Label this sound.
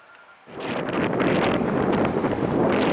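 wind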